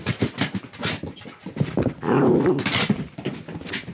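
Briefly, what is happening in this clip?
Small dogs playing rough as they chase a laser pointer dot on a shaggy rug: scrabbling paws, bodies scuffling and knocking close by, and dog breathing and snuffling, in irregular bursts with short lulls.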